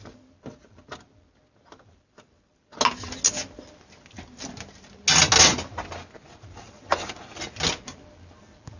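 Handling noises on a workbench: a few short knocks and clatters as the plastic LED power adapter and tools are moved about, the loudest about five seconds in and a few smaller ones near the end.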